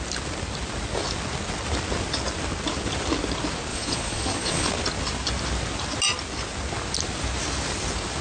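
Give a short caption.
Close-up eating sounds: chewing of noodle soup with small wet ticks, and a few sharp clicks of a metal spoon and fork against the bowl.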